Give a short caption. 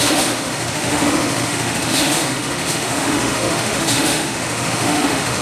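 Paper straw making machine running steadily.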